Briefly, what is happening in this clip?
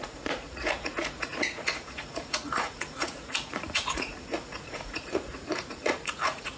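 Close-up chewing of boneless chicken feet.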